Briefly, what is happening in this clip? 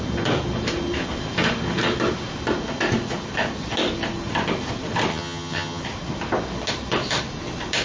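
Irregular small clicks, taps and rustles of fingers handling electrical cable cores and working them into the screw terminal blocks of a plastic ceiling rose.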